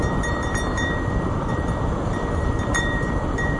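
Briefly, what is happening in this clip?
Wind buffeting a helmet-mounted camera and the rumble of mountain-bike tyres rolling over a rough dirt trail.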